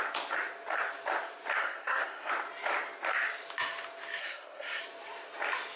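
Par-boiled potato sticks being shaken and tossed in a plastic colander to coat them with oil and pepper: rhythmic swishing and rattling strokes about two to three a second, with a sharp click about three and a half seconds in and a brief lull before the shaking resumes near the end.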